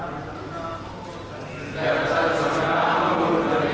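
Voice chanting a Sanskrit verse. There is a quieter lull for the first two seconds, then a sustained chanted phrase begins about two seconds in.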